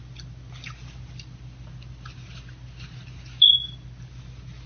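A nose blown into a tissue, with a brief, loud, high whistling squeak about three and a half seconds in and a shorter blow near the end. Faint chewing clicks in between.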